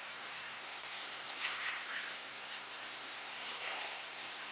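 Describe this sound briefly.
Steady, high-pitched drone of insects holding two constant tones.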